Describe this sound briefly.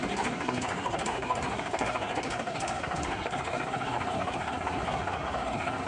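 Indo Farm 3048DI tractor's direct-injection diesel engine running steadily.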